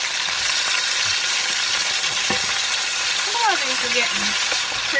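Ground pork burger patties sizzling in butter in a nonstick skillet: a steady frying hiss, with faint ticks as a plastic spatula works around them.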